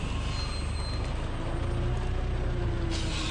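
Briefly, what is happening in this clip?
Diesel engine of an old Thaco Forland truck loaded with acacia logs running slow and low as it creeps down a steep dirt slope, growing louder as it nears.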